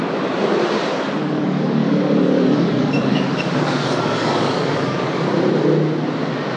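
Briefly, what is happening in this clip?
Busy street traffic.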